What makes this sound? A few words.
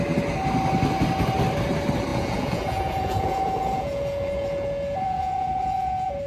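train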